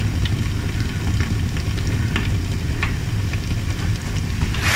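Pot of thick marmalade boiling, with faint scattered bubble pops over a low steady hum. About four and a half seconds in comes a brief, louder hiss lasting about half a second.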